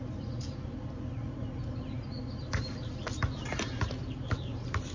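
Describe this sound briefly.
A ball and beer can dropped onto pavement.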